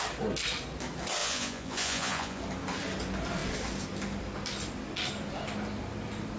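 Sharp clicks and clatter of small metal furniture fittings handled in a metal tray and set on a drawer panel. There are several in the first two seconds or so, then a couple of lighter clicks about five seconds in.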